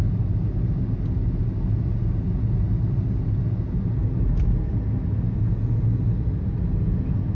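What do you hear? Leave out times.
A car driving, with a steady low rumble of engine and road noise and a few faint clicks.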